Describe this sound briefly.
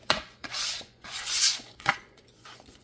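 Paper scratch-off lottery tickets being handled on a tabletop: two sharp taps and two brief rubbing, sliding sounds as a card is moved across the surface.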